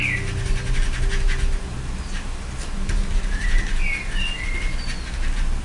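A bird chirping: a few quick calls at the start and again around four seconds in. Faint scratching of a paintbrush on paper runs underneath, over low steady tones.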